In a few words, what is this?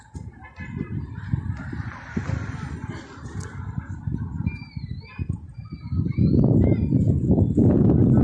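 wind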